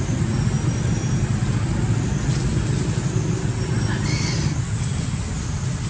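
Steady low rumble of outdoor background noise, with a brief faint high-pitched chirp about three and a half seconds in.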